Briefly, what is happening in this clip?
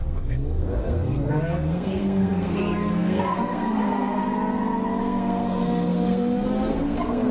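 Honda four-cylinder engine accelerating hard at full throttle.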